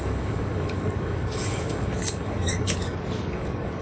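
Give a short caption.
A few faint clicks and squeaks from a caulking gun as more CT1 black sealant is run into the hatch frame, over a steady low background hum.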